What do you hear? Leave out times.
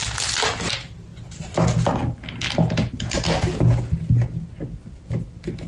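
Handling noise from a plastic electrical plug-in receptacle and its parts being picked up and fitted together by hand: irregular light clicks and knocks with some crinkling.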